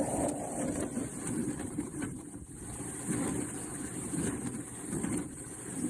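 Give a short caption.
Homemade barrel-type chicken plucker running, its motor spinning the plate while the scalded chicken rubs and thumps against it and its feathers come off.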